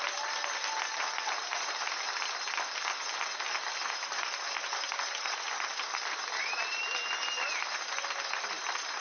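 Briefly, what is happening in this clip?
A large room of people applauding together in sustained clapping that keeps on at an even level throughout.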